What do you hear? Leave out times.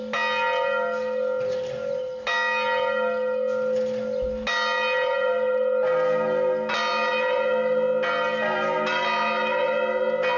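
Swinging church bells starting a full peal.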